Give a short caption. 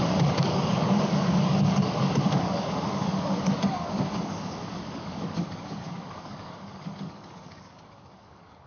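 A miniature railway train running on the track, rumbling with sharp clicks and knocks.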